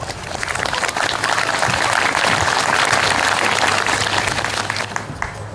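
Audience applauding, swelling through the middle and tapering off near the end.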